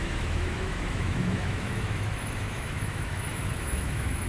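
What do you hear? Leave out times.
Street traffic: motor vehicles running past.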